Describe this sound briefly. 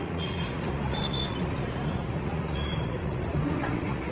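Steady low rumbling din around a busy parotta griddle in a restaurant kitchen.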